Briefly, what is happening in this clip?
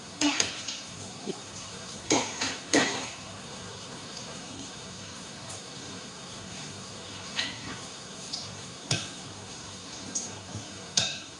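Fish balls deep-frying in oil in a stainless steel pan, a steady sizzle, with a spatula knocking and scraping against the pan several times at irregular intervals as the balls are turned.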